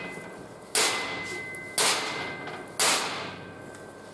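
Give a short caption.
Hammer blows on a welded joint of square steel tube clamped in a bench vise.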